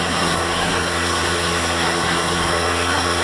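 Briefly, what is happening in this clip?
Kubota DC-70 combine harvester's diesel engine running steadily under working load, with machinery noise.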